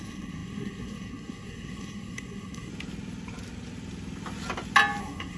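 A machine running with a steady low hum. About five seconds in there is a short, clear tonal sound.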